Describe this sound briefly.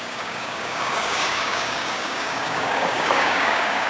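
A motor vehicle passing by on the road.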